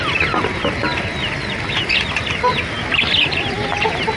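Chickens clucking, with many short, high, falling chirps scattered throughout.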